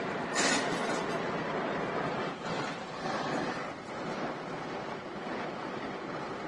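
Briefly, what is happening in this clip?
DHC2000 oxyacetylene torch flame hissing steadily while gas-welding chromoly tubing.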